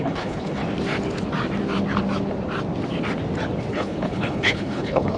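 Two dogs play-fighting, a Staffordshire Bull Terrier and a larger tan dog, making many short, irregular breathing and vocal noises. One sharper, louder sound comes near the end.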